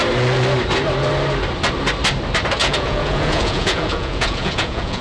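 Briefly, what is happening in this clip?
Inside the cabin of a Mitsubishi Lancer Evolution IX rally car, its turbocharged four-cylinder engine revs hard at full stage pace. The pitch climbs and drops again and again through gear changes, with gravel stones pinging and clattering against the underbody throughout.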